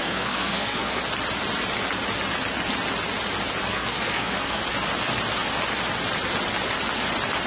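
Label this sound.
rain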